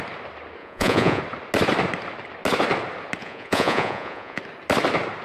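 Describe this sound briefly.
Aerial fireworks fired in quick succession.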